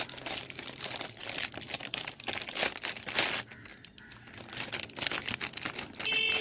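Crinkly plastic snack-style packet crackling and rustling as it is handled and pulled open by hand, in dense irregular crackles with a short pause about three and a half seconds in.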